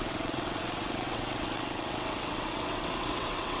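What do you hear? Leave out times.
Suzuki DR enduro motorcycle's single-cylinder four-stroke engine running steadily under way at moderate revs.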